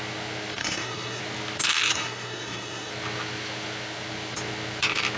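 Loose plastic LEGO pieces clicking and clattering as they are picked through on a wooden table, with one brief clatter about two seconds in and a quick cluster of clicks near the end.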